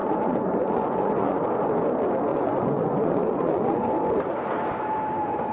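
Loud, steady rumbling roar of the missile interceptions and explosions in the sky, with the steady tone of an air raid siren faint beneath it.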